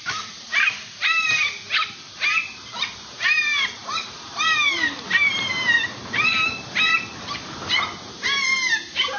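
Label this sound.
puppy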